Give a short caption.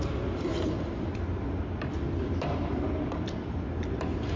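Metal chopsticks and a metal spoon tapping and clinking against a compartment meal tray and bowl while eating, a few sharp clicks at irregular intervals over a steady low room hum.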